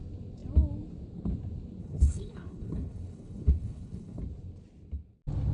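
Road noise inside a moving van's cab, with a soft low thump repeating about every one and a half seconds. It drops away suddenly near the end.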